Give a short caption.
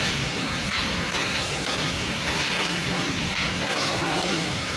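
A steel ladle scraping and knocking on a large flat iron tawa as pav bhaji (boiled potatoes, peas and tomato masala) is stirred and mashed, with many quick strokes over steady sizzling. A low hum runs underneath.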